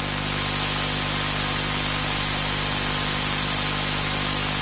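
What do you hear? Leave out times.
Steady static hiss with a constant low electrical hum, unchanging throughout.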